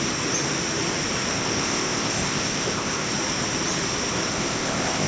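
Steady high-pitched insect chorus, with three faint short chirps over it.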